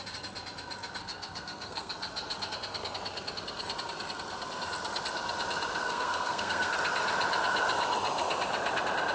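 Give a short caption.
Small live-steam garden railway locomotive chuffing rapidly as it hauls passenger coaches.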